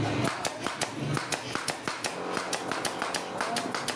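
Pneumatic nail gun firing nails in quick succession through the metal ferrule of a paint brush into its wooden handle. Sharp clacks come about five a second, starting about half a second in.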